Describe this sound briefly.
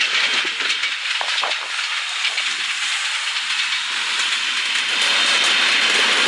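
Two coupled Siemens Desiro diesel multiple units passing at speed: a rushing rumble of wheels on rail with many quick clicks over the rail joints.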